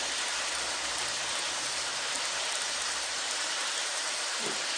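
Märklin HO-scale three-rail model train rolling past on the layout's track: a steady rushing noise of wheels on the rails and the locomotive's motor.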